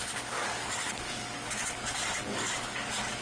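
Hand-drawing strokes on a writing surface: short, quick strokes at about four a second, over a faint steady hum.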